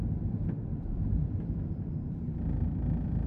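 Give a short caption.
Heavy truck's diesel engine running at low speed in slow, stop-and-go traffic: a steady low rumble heard from inside the cab, with a few light clicks.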